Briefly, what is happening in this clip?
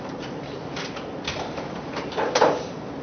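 Small handling noises in a room: scattered light clicks.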